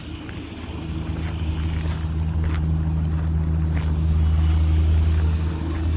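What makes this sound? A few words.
engine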